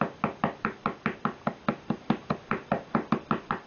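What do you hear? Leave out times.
An ink brush dabbed rapidly and repeatedly onto a shikishi board to stipple on green grass clumps.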